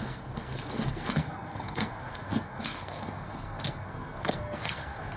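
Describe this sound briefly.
Sticky slime being squeezed and kneaded by hand in a wet bowl, making irregular wet pops and clicks.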